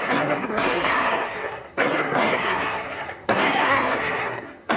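A volley of gunshots from a shootout: about five shots, roughly a second apart, each with a long echoing tail.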